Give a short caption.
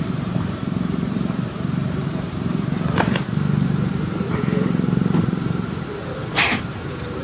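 Cat purring.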